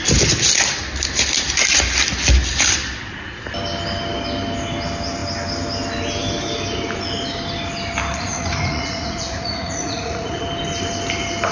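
A few sharp knocks, then faint outdoor ambience with many short high chirps, likely birds, over a steady faint tone.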